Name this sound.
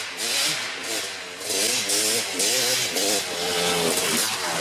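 dirt bike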